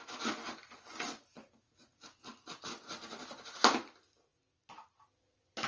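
Small cardboard box being handled and pried open by hand: a run of scratching and rubbing of cardboard, loudest about three and a half seconds in.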